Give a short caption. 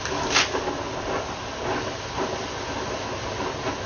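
Water poured onto a hot steel cannon tube hisses into steam and boils violently on the metal, with sputtering and several sharp cracks and pops. This is the quench that shrinks the heated outer tube onto the inner tube.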